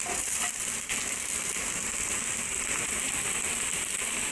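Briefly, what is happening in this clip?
Oil sizzling steadily in a pan as slices of steamed bottle-gourd dumpling shallow-fry over low heat with mustard seeds and sesame, with scattered small crackles.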